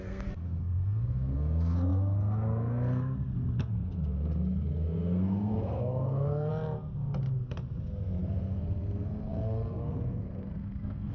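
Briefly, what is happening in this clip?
Tuned cars accelerating hard away one after another. Each engine revs up and drops in pitch at every gear change before climbing again.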